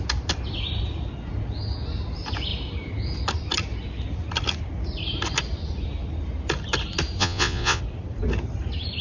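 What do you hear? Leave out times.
Pileated woodpecker pecking and chiselling into a wooden landscape timber while digging out an ant nest to feed: irregular sharp knocks on wood, some in quick runs.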